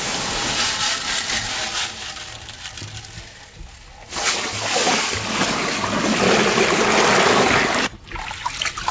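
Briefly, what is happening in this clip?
A string of short clips, each cut off sharply.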